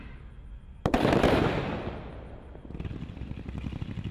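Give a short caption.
A 213-shot, 500 g zipper fireworks cake firing a fast, continuous stream of shots. It is broken by about six much louder bangs at irregular intervals.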